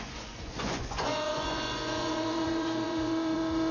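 Rustling and shifting as a person lies back on a padded treatment table. About a second in, a steady hum at one unchanging pitch starts and holds, and it is the loudest sound.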